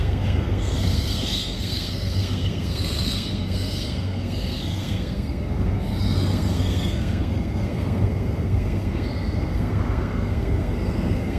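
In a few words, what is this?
piglet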